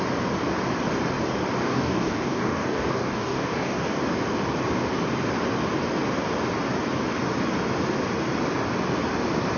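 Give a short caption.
Steady rush of river water pouring over a low weir.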